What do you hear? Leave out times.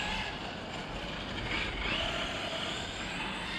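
Brushless electric motor of an MCD XR5 20S RC car whining, its pitch rising and falling over and over as the car accelerates and slows through turns.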